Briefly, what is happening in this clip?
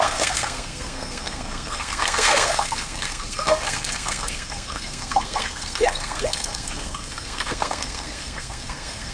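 Lettuce leaves being washed by hand in a shallow stream: a handful of splashes and sloshes as the leaves are dunked and shaken in the water, with dripping between them.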